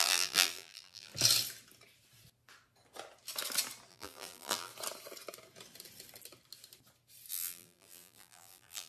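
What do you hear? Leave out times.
Small plastic beads, sequins and glitter rattling and pattering as they are shaken out of small plastic containers onto slime in a glass dish, in bursts with pauses between.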